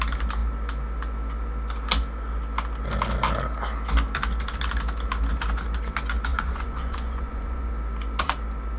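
Typing on a computer keyboard: irregular keystroke clicks, some in quick runs with short pauses, over a steady low hum.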